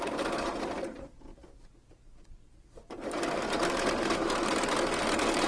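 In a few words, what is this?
sewing machine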